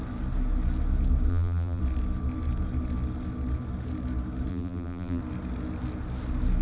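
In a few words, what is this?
soundtrack drone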